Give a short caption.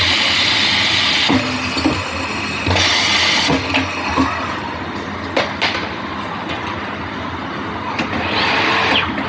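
A tire being worked off a 1997 Acura NSX front wheel on a tire changer: scattered knocks and clicks of rubber, tools and metal against the rim.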